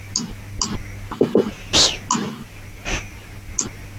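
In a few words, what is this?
computer mouse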